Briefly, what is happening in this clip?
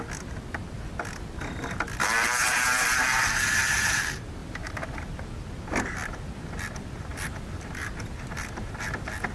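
Hand tools working on a snowblower's metal frame.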